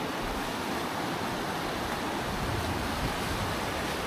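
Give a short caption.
Fast-flowing floodwater rushing down a street: a loud, steady wash of churning water.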